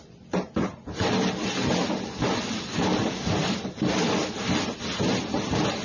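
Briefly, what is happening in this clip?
Paper cups tapped down and slid around on a cardboard box as they are shuffled.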